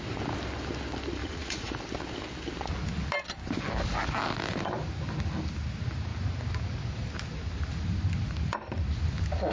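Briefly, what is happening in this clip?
Camp cooking over a wood fire.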